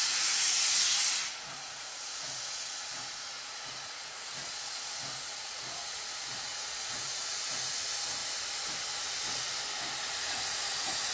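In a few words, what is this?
steam locomotive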